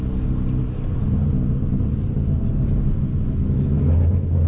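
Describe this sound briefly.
Hyundai Veloster Turbo's turbocharged 1.6-litre four-cylinder with a catless downpipe exhaust, heard from inside the car with the windows down while driving.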